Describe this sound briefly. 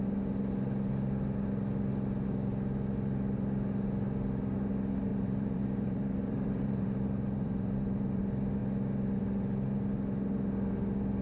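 Cirrus SR22's piston engine and propeller droning steadily at climb power, heard inside the cabin.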